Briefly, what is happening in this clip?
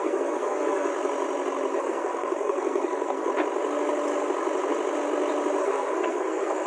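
Heavy machine's diesel engine running steadily, with a few sharp knocks over it.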